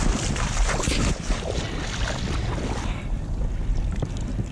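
Wind buffeting the microphone with a steady low rumble and rustling from the camera being handled. A few sharp knocks come near the end.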